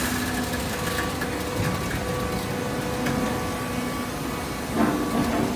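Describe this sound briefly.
Automatic horizontal hydraulic waste paper baler running: a steady hum from its motor and hydraulic pump with a faint even throb.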